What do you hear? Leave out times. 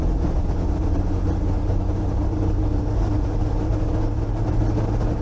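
VW AHU 1.9 TDI diesel engine in a T3 camper van accelerating hard, heard from inside the cab over road noise.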